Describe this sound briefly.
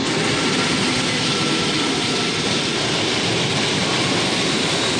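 NS Sprinter electric train running past the platform close by.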